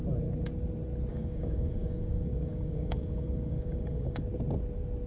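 A bass boat's bow-mounted electric trolling motor hums steadily under a low, uneven rumble of wind on the microphone, with a few sharp clicks scattered through.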